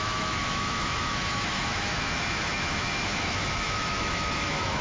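Catamaran powerboat running flat out at around 90 mph: a steady high engine whine over heavy wind and water rush. The whine drops slightly in pitch about four and a half seconds in as the boat eases off.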